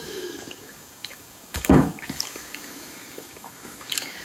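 A person chewing a soft jelly bean, with small, faint mouth sounds. There is one short, louder sound about two seconds in.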